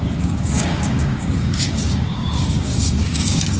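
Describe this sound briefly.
Folded paper units of a 3D origami model rustling and clicking as fingers handle and press the piece: many short, crisp ticks and scratches scattered irregularly throughout.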